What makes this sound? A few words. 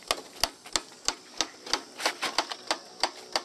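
clicking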